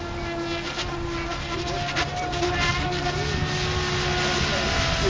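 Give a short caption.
SAB Goblin 700 electric radio-controlled helicopter in flight: a steady whine from its motor and rotor blades that rises and falls in pitch as it manoeuvres overhead.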